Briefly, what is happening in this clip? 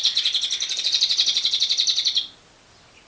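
A lovebird's long 'ngekek'.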